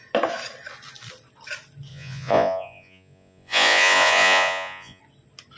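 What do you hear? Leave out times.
Kitchenware clinking and knocking as roasted eggplants and eggs are handled in a pot and on a plate: scattered light knocks and clinks.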